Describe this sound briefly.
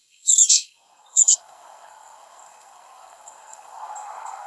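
Female black-capped chickadee giving the broken dee call.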